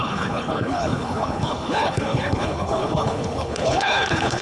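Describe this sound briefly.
Players' voices carrying across an open football pitch.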